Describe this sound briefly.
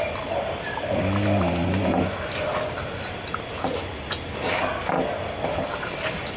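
Close-miked eating by hand: fingers mixing rice and dal on a steel plate, with chewing and small ticks.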